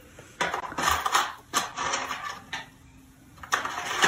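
Soft rustling of a mannequin head's hair being handled and twisted into place by fingers, in a few short bursts.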